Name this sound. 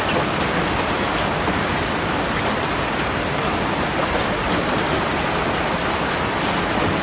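rain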